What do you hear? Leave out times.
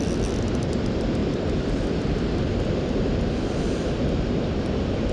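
Steady rushing of river water pouring over a weir, an even low noise that does not let up.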